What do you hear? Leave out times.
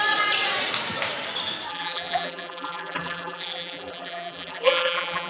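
Voices and shouts in a gymnasium with a basketball bouncing on the hardwood court during a free-throw break.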